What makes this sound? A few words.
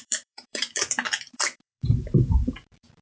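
scissors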